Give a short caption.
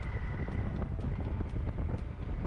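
Motorcycle running steadily at road speed, with a heavy, steady wind rumble over the microphone of the camera riding on the bike.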